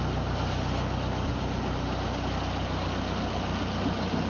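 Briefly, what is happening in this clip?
1932 Ford Model B truck's four-cylinder engine running at a steady idle.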